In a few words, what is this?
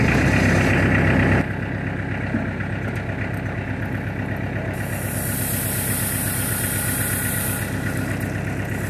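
tractor engine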